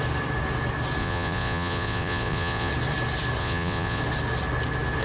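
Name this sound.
room tone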